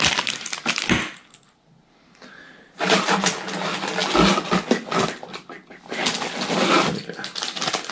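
Clear plastic bags crinkling and rustling as bagged fishing lures are handled and lifted out of a cardboard box. A few sharp clicks come first, then a short pause before the crinkling.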